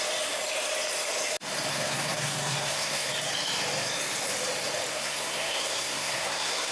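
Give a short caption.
A steady hiss.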